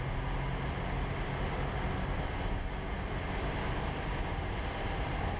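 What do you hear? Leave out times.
1986 Porsche 944's naturally aspirated four-cylinder engine, heard from inside the cabin, running hard at track speed under a haze of road and wind noise.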